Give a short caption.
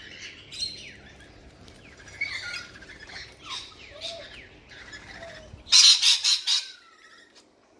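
A flock of rainbow lorikeets screeching and chattering while feeding at a seed tray.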